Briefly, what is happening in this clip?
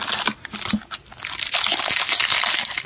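Wrapper of a Topps 2017 WWE trading card pack being crinkled and torn open by hand.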